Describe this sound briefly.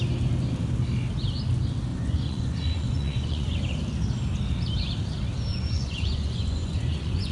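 Outdoor ambience: a steady low rumble under many short, high bird chirps scattered throughout.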